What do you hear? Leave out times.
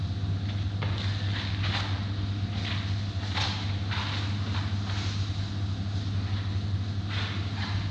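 Steady low mechanical hum of a room's ventilation, with scattered light clicks and knocks.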